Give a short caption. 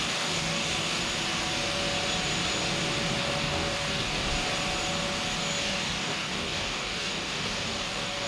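Workshop noise of CNC wheel lathes running.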